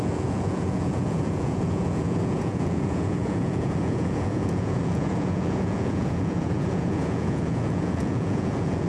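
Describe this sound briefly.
Steady cabin noise of an Airbus A319 in flight: engine hum mixed with the rush of airflow, heard from a window seat beside the wing-mounted engine, with a few faint steady tones inside the drone.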